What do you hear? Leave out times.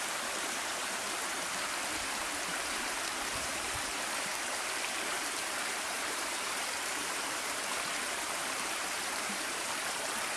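Creek water running steadily over and through a beaver dam of sticks and branches.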